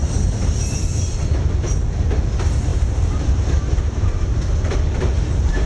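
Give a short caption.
Freight train of autorack cars rolling past close by: a steady rumble of wheels on rail with clickety-clack over the joints and brief high wheel squeals now and then.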